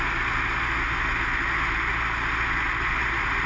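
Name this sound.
airplane engine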